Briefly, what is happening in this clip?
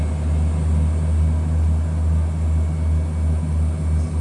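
Seaplane's propeller engine droning steadily, low and loud, heard inside the cabin.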